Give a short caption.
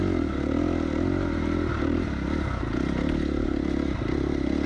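KTM 250 XC-F's single-cylinder four-stroke engine running hard as the dirt bike is raced over rough ground, its pitch rising and falling with the throttle.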